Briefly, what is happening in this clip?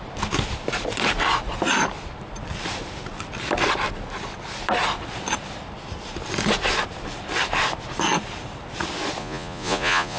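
Large knife chopping raw oxtail into pieces on a wooden cutting board: about a dozen sharp, uneven chops, some in quick pairs.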